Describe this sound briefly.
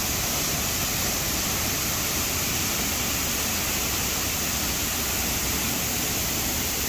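Large waterfall rushing steadily, heard close up in its spray zone.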